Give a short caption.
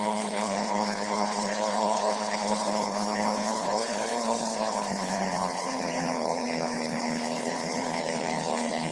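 68cc mini weeder's small petrol engine running hard as its rotary tines churn through dry soil.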